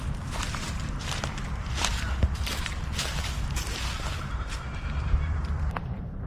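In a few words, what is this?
footsteps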